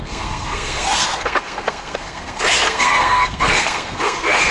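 Sensorless brushless motor (5687, 750 kV) of a Losi Super Baja Rey 2.0 1/6-scale RC truck on 8S, whining up and down in pitch again and again as the truck is throttled and braked.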